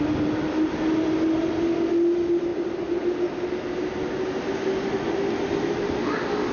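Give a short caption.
A JR 211 series electric multiple unit pulls out and accelerates past, its traction motor and gear whine rising slowly in pitch over a steady rumble of wheels on the rails.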